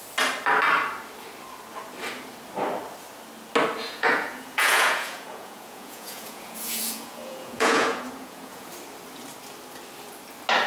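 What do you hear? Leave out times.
Long steel kebab skewers clanking as they are set down, one after another, on a plastic cutting board: about eight sharp metallic clanks with a brief ring, some in quick pairs.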